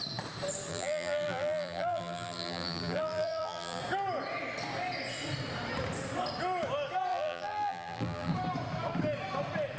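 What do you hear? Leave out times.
Game sounds echoing in a large gym: a basketball dribbling on the hardwood floor, with many short, sharp sneaker squeaks and indistinct shouts from players and onlookers.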